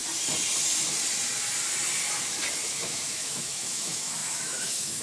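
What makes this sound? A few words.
steam locomotive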